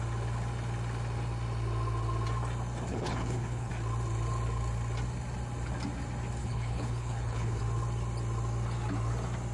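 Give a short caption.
Diesel engines of a JCB 3DX backhoe loader and a Mahindra tractor running steadily while the backhoe loads soil into the tractor's trolley, with a few short knocks.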